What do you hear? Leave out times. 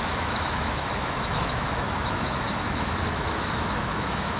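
Steady hum of road traffic by the river at night.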